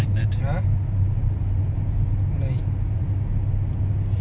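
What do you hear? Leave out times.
Steady low rumble of road and engine noise heard inside a car's cabin while it drives along a highway.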